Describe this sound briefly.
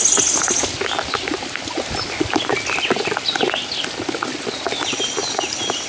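Bird calls.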